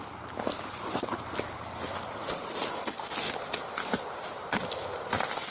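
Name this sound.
rolling rock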